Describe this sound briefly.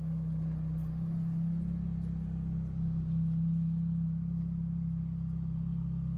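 Ferrari F430 Scuderia's V8 engine idling steadily at low revs, with no revving.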